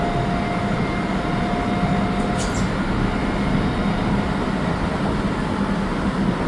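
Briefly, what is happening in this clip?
Keio 8000 series electric train running between stations, heard from inside motor car DeHa 8011: a steady rumble of wheels on rail with faint whining tones from the traction equipment.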